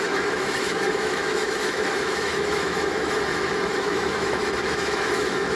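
Massed ground rockets (coets) of a cordà firing together in one continuous, steady rushing hiss with faint crackle, heard through a television speaker.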